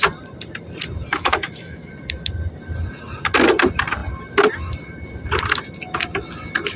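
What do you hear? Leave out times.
Light, irregular metallic clicks and jingles of fishing tackle being handled: a small metal jig lure and its hooks knocking against the rod and reel.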